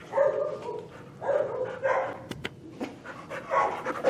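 An excited dog vocalizing in several drawn-out calls of steady pitch, each about half a second long. Two sharp clicks come about halfway through.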